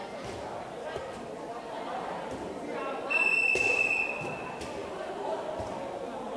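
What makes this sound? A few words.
whistle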